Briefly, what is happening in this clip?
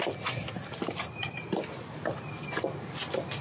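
High-heel footsteps from six-inch Pleaser KISS-201 mules.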